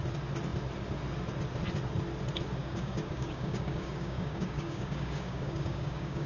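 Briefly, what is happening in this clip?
A 4B graphite pencil scratching on sketchbook paper in many quick, short shading strokes, over a steady low hum.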